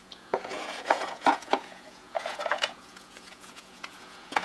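Stacks of game cards being handled and set into a cardboard storage box: a string of short taps and clicks of card stock against card stock and cardboard.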